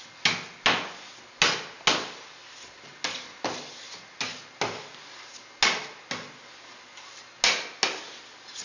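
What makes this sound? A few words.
plastering knife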